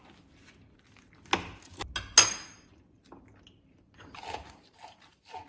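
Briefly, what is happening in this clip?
A knife carving a whole air-fried chicken on a wooden board: the crisp skin crunches and crackles and the meat tears, with scattered sharp clicks of the blade.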